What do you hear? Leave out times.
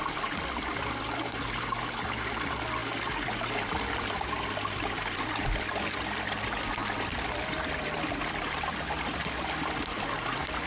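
Stream running steadily, with scattered sharp pops from a small kindling fire crackling as it catches.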